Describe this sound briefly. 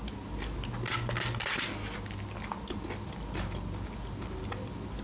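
A spoon scraping and clicking in a plastic dessert cup.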